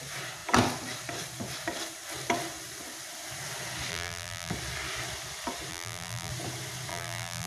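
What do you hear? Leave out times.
Spatula stirring and scraping chopped okra, onion and tomato as it sizzles in oil in a stainless steel pan.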